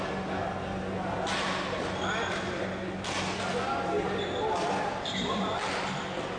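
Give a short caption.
Busy indoor badminton hall with a reverberant sound: sharp racket strikes on shuttlecocks at irregular intervals, short high squeaks of shoes on the court floor, and background chatter over a steady low hum.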